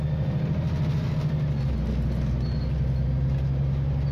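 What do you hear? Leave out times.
Interior sound of a 2006 Volvo 7700A articulated city bus on the move.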